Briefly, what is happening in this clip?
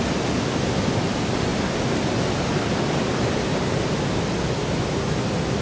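Steady rushing of a fast-flowing, muddy river.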